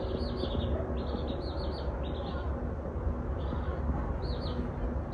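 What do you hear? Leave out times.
Baby chicks peeping.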